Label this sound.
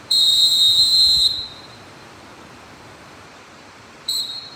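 whistle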